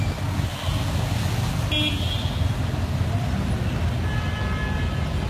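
Steady low rumble of road traffic, with a short horn toot about one and a half seconds in and fainter tones near the end.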